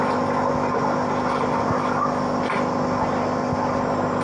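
Small aquarium's pump running with a steady hum, water bubbling in the tank. There is one short sharp sound about two and a half seconds in.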